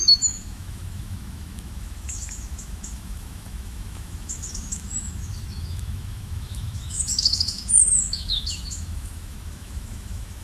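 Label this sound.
bird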